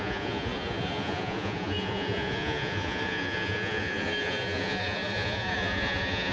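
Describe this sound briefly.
Busy street ambience: indistinct crowd chatter over steady road traffic noise.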